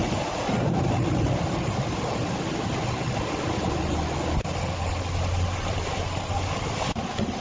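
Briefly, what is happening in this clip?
Steady machinery noise in a sawmill.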